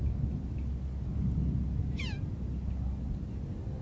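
Steady low background rumble with a single short, high animal call sliding down in pitch about two seconds in, and a fainter brief chirp right at the start.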